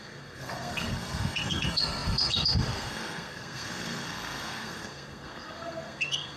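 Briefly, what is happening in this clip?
A caged songbird sings in runs of short, sharp chirps, phrase after phrase with brief pauses between them.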